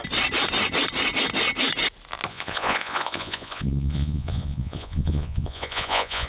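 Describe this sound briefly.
Hand saw cutting through a wooden pole: repeated rasping strokes with sharp clicks of the teeth in the wood.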